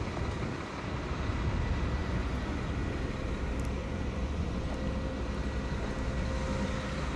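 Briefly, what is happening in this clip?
Heavy construction machine's diesel engine running steadily, with a thin steady high whine over its low drone.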